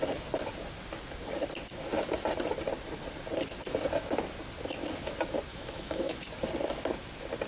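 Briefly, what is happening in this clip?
Small spring-loaded thread snips clicking sharply and irregularly as they cut through basting-stitch threads, over soft rustling of cotton fabric being handled.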